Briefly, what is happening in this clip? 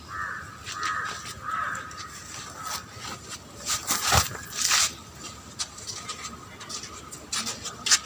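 Short calls of crows cawing now and then, over scattered dry crackles and rustles and a faint steady high hum.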